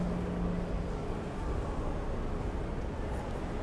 Brighton railway station concourse, atmosphere, enter through barriers and walk to the front carriage of the 14:50 London bound train on platform 4.